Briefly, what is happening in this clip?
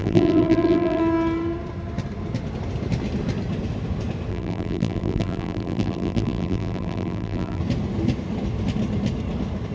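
Loaded goods wagons of a parcel train rolling slowly past: a steady rumble with wheels clicking over the rail joints.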